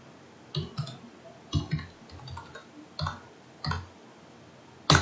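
Computer keyboard keys and mouse clicking: about eight short, separate clicks, the loudest near the end, as a CSS value is typed in.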